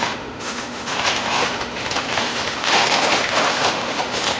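Heavy-duty plastic zip-lock freezer bag crinkling as a cardboard frame is slid into it and handled, louder about three seconds in.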